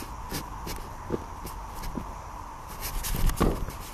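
Footsteps on a grassy yard scattered with dry leaves, with handling noise from a hand-held camera, and a single louder rustling thump near the end.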